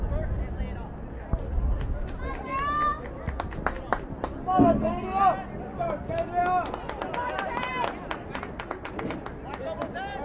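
Voices calling out across a sports field, short shouted calls rising and falling in pitch. They come thick from about a third of the way in, mixed with many sharp clicks or claps, over a low rumble in the first couple of seconds.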